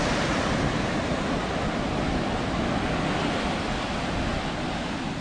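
Ocean surf breaking and washing up a sandy beach, a steady rush of waves.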